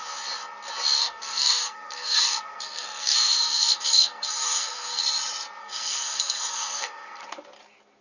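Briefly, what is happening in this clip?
A wood lathe spins up and runs while a turning gouge cuts the spinning workpiece in a series of short passes, heard as a scraping noise over the motor's steady hum.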